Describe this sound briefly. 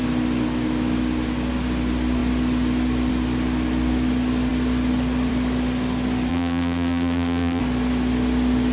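Steady hum holding one clear pitch, with a faint low rumble beneath it and nothing else happening.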